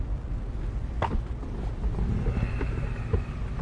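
One sharp click about a second in, then several lighter clicks, over a steady low hum.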